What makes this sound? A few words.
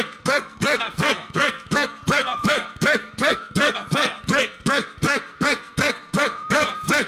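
man's voice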